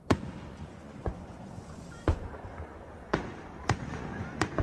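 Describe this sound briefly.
Aerial firework shells bursting: an irregular run of sharp bangs, several close together in places, each leaving a low rumble.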